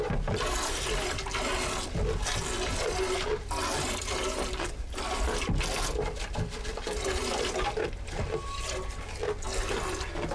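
A goat being milked by hand into a stainless steel pail: repeated squirts of milk hitting the metal pail, about one or two a second.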